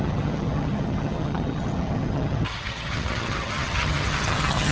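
Steady low road rumble of a vehicle driving. A little over halfway through it cuts abruptly to a brighter, hissy noise with less rumble.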